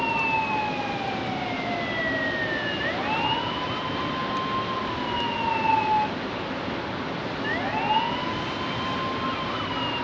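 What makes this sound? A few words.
siren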